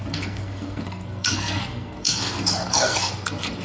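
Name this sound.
wok stirring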